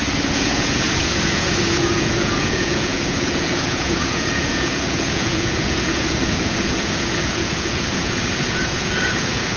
Riverside Park, Roswell, GA, USA - Riverside Park - Sprayground
A recording taken from a table across from the miniature waterpark area at Riverside Park. Lots of water sounds and children playing. Noise from the road and parking lot also bleeds over into the recording.
[Tascam DR-100mkiii w/ Primo EM-272 omni mics, 120hz low cut engaged]